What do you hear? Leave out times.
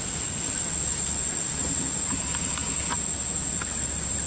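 Outdoor forest ambience: a steady high-pitched whine over a low rumble, with a few faint ticks and rustles.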